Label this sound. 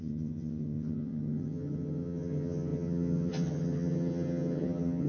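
engine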